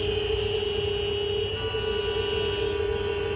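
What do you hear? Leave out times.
Several vehicle horns held down together in a continuous, overlapping sound, over a low rumble.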